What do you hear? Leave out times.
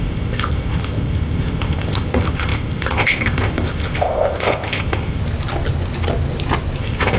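A German Shepherd mix dog chewing and biting scraps of raw dog food, with many irregular crunches and clicks of teeth over a low steady hum.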